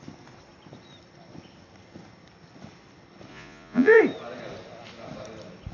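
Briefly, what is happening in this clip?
Shouted drill commands.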